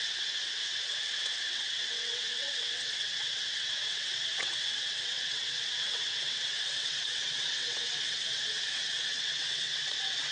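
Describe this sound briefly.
Steady chorus of insects, a continuous high-pitched drone, broken by a few sharp clicks.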